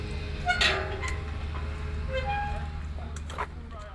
entree tennisvereniging
vlaggen bij de ingang van de tennisvereniging
flags at the entance of the tennis courts, traffic